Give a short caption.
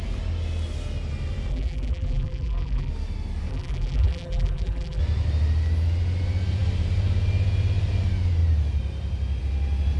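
Volvo B7 double-decker bus on the move, heard from inside: a deep engine rumble with a drivetrain whine that falls as the bus slows and rises as it pulls away, several times over.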